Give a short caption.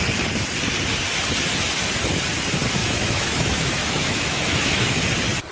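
Heavy storm surf crashing against a seawall and washing across a paved seafront, with strong wind buffeting the microphone.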